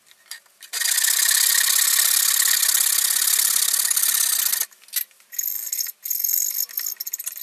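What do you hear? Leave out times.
Sandpaper on a wooden block rubbed along the cut edge of an MDF board.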